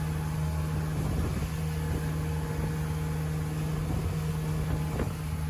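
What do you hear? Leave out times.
Motorboat engine running steadily at towing speed, a constant low drone, with the rush of water and wake under the hull.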